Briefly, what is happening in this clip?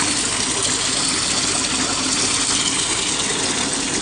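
Steady rushing background noise with no distinct events, the level even throughout.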